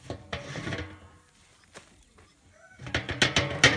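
Large metal lid being shifted on the rim of a big cooking pot, scraping and clanking, metal on metal. There is a short run of knocks about a second in and a louder run of scrapes and clanks near the end.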